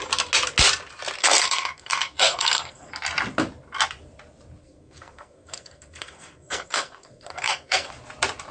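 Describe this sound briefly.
Hard plastic toy guns being handled: irregular sharp clicks, knocks and rattles as they are picked up off a table and turned over in the hands.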